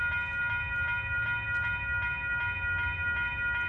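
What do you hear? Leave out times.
Level crossing warning bells ringing continuously in a fast, even pulse as a diesel-hauled train approaches, over a low rumble.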